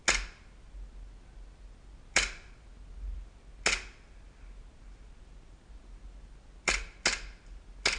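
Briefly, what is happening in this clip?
SMG-8 gas blowback airsoft submachine gun firing single shots.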